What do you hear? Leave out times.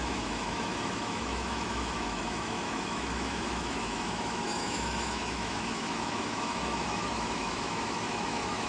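Large sawmill band saw running steadily with a mechanical hum, its blade not yet in the wood.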